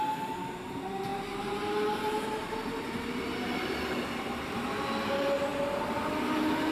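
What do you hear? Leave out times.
Electric multiple unit of the DB class 425/426 type running through a station, its traction motors whining in several tones over the rolling of the wheels.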